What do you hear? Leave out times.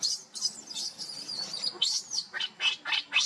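Newborn macaque crying.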